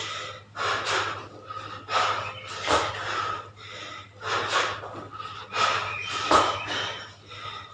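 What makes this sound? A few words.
breathing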